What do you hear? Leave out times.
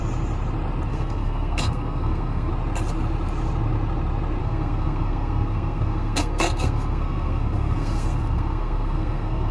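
Steady low engine rumble with a few sharp clicks.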